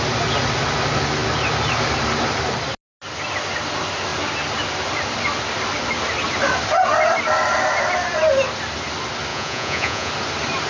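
Flock of young Light Sussex chickens peeping and clucking. About six and a half seconds in, a young cockerel gives a louder, drawn-out crow lasting about two seconds. The sound drops out for a moment about two and a half seconds in.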